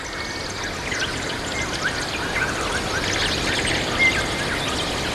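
A chorus of small songbirds chirping, with many short high calls overlapping over a faint hiss and growing gradually louder.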